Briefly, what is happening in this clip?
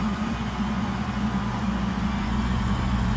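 Kubota tractor's diesel engine running steadily.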